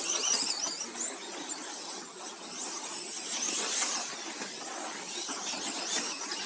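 Several radio-controlled racing trucks driving around a carpet track, their small motors giving a high-pitched whine that rises and falls as they speed up and slow through the corners.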